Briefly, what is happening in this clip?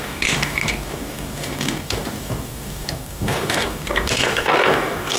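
Hand chain hoist (chain block) being worked: irregular metallic clanks and ratchet clicks.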